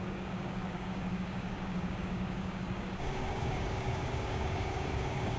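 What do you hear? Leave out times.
PC CPU coolers running in three back-to-back noise recordings. First a be quiet! Dark Rock Pro 4 air cooler's fans run at stock with a steady low hum.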